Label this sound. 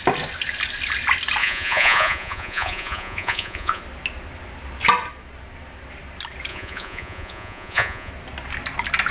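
washing meat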